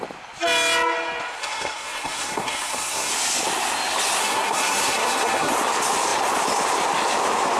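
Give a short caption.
A WDP4D diesel locomotive hauling an express passenger train at speed.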